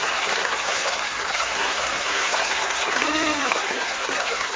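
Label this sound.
stream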